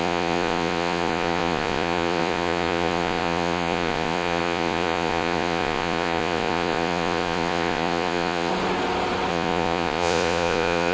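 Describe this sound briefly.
Steady hum of a standing light rail car's onboard equipment, heard inside the driver's cab.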